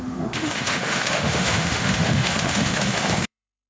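Shoreline ambience: a steady rushing of wind and water, which cuts off abruptly into silence about three and a half seconds in. Before it, a muffled sound with a low hum ends about half a second in.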